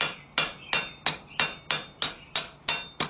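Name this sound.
hammer on anvil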